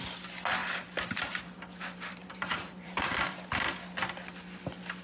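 Hands rubbing marinade into a raw turkey in a disposable aluminium foil roasting pan: irregular clicks and crinkles of the thin foil pan, with soft rubbing of wet skin.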